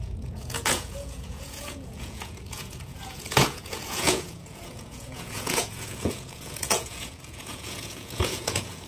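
Metallic foil gift-wrapping paper being crinkled and pulled off a cardboard box, with irregular sharp crackles, several louder than the rest.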